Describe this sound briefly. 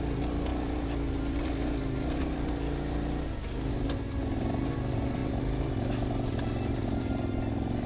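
KTM 1190 Adventure R's V-twin engine running steadily under load as the bike climbs a loose dirt hill, its pitch wavering a little with the throttle.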